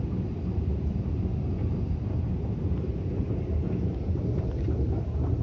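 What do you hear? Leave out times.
Steady low rumble of a moving escalator in an Underground station, with faint scattered ticks.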